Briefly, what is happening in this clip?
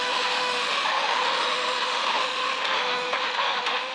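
Tractor engine running steadily with a held whine as it pulls a Bomford Dyna Drive ground-driven cultivator through the soil.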